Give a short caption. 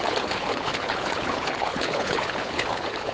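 A packed shoal of fish thrashing at the surface of shallow river water in a feeding frenzy: a constant churn of many small splashes and slaps.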